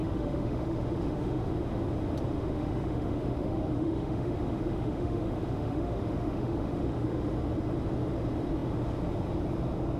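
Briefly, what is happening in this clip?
Cabin noise inside a Boeing 737-800 on approach: the steady rush of airflow and the low drone of its CFM56-7B turbofan engines.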